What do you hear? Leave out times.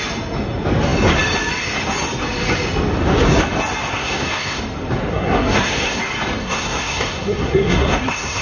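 Bangladesh Railway diesel locomotive passing slowly.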